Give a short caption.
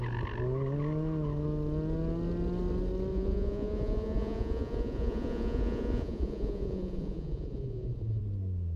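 Mazda MX-5 Miata's four-cylinder engine revving up and down through an autocross run. Its pitch climbs under acceleration and drops each time the driver lifts.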